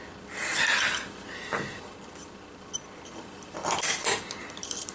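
Small metal parts of a Microtech Combat Troodon out-the-front knife clicking and scraping as the spring and internals are fitted into the handle: a soft rustle about a second in, light ticks, then a louder pair of sharp clicks about four seconds in.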